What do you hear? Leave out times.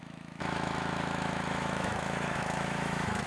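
Yard Machines riding lawn mower engine running steadily, heard up close.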